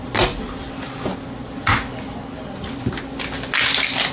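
Trading cards and packs being handled on a table: two sharp clicks, then from near the end a quick run of crackly crinkling as a foil card-pack wrapper is handled.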